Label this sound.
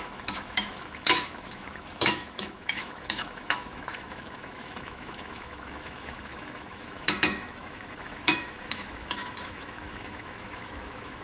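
stirring pot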